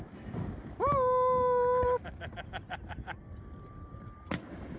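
A boat horn sounds one loud, steady blast of about a second, set between firework bangs. A quick run of firework crackles follows, then a fainter, higher horn tone held about a second, and more bangs near the end.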